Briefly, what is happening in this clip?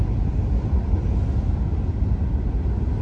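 Freight cars of a long train rolling past at steady speed: an even, low rumble of steel wheels on rail with no breaks.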